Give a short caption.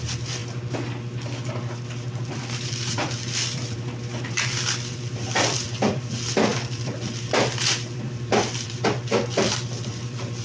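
Plastic packaging rustling and crinkling as a mailer bag is cut open with scissors and the clear inner bag is pulled out and unwrapped.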